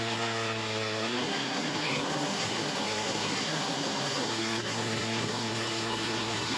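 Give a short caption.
A few clicks.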